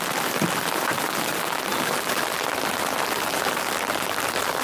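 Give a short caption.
Steady rain falling, with many small, sharp drop hits over an even hiss.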